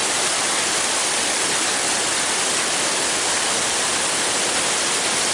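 Water pouring over a low spillway weir and rushing across rocks in a shallow creek: a steady, full rush of water.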